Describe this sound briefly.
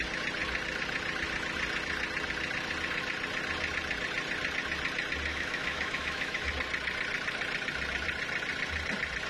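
A homemade sawmill's engine running steadily with a fast, even beat.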